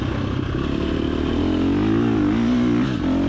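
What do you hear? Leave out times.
KTM 350 XC-F dirt bike's single-cylinder four-stroke engine being ridden, its pitch rising and falling again and again as the throttle is opened and rolled off, over a steady rush of wind noise.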